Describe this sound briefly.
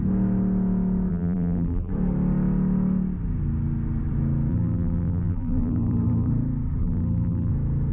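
Straight-piped Jeep Grand Cherokee SRT V8 exhaust droning while cruising on the highway, heard from inside the cabin. The engine note rises and falls several times as the throttle and gears change.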